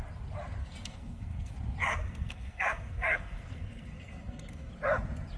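A dog barking at a distance: about six short barks spaced irregularly, the loudest in the middle and near the end, over a steady low rumble.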